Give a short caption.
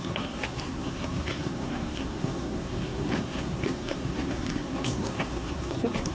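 A person chewing stir-fried food close to the microphone: soft, wet clicks and crunches, scattered and irregular, none of them loud.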